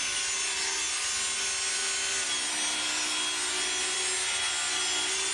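Ski Man Bravo electric ski edge sharpener running steadily as it grinds the side edge of an alpine ski: an even, continuous grinding hiss with a steady whine in it.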